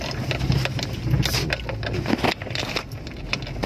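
A vehicle's engine running steadily while driving slowly over a rough road, heard from inside the cabin, with frequent clicks, knocks and rattles as the vehicle bounces.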